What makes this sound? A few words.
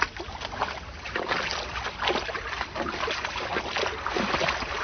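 waves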